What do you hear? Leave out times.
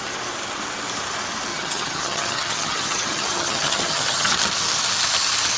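HO/OO-scale electric model train of four Hornby Flying Scotsman locomotives running on the track: a steady running noise of motors and wheels on rails that grows louder as the train comes past.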